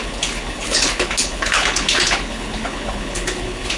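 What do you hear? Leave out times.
A few light clicks and knocks.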